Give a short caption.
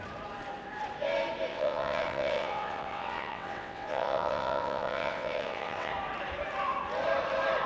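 Arena crowd: many spectators' voices calling out in long, held shouts that come and go in waves, echoing in a large hall.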